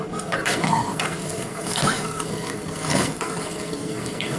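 Metal spoon stirring pickling brine in a stainless steel pot: soft swishes of liquid with light clinks and scrapes of the spoon against the pot, a little louder about two and three seconds in.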